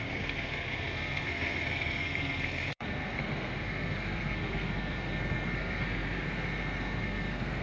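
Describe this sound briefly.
Truck-mounted boom crane's engine running steadily while it lifts a cut section of maple on the hook.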